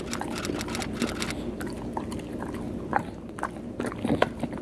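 English bulldog chewing a crunchy treat close to the microphone: dense crunching for the first second and a half, then slower, separate crunches and smacks.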